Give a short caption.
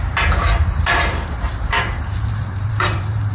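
Metal spatulas scraping, chopping and tapping on the steel cooktop of a Blackstone griddle in short, irregular strokes, turning shredded hash browns that sizzle underneath.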